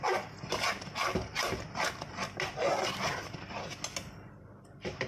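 A metal spatula scraping and stirring thick gram-flour dough around a dry aluminium kadhai, in short rasping strokes about two or three a second. The strokes die away about four seconds in.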